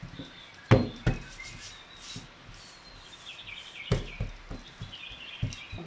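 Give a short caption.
Birds chirping and singing from a nature-sound background track, over the knocks and low rumble of a wooden rolling pin rolling out pizza dough on a floured worktop.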